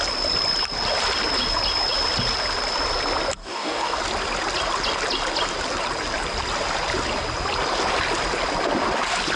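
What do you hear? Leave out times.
A stream in high, fast flow, its water rushing steadily with louder bouts of splashing.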